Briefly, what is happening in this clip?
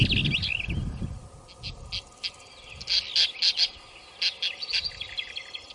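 Small songbirds chirping: many quick high chirps and short trills.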